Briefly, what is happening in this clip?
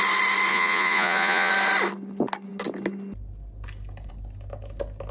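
Countertop blender puréeing chopped pineapple: a few clicks as the lid goes on.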